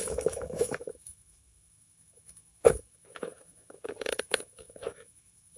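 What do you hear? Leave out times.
Handling noise as the camera is moved and set down.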